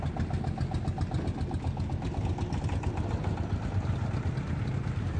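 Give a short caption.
Single-cylinder diesel engine of a công nông three-wheeled farm truck idling, a steady rapid beat of firing strokes.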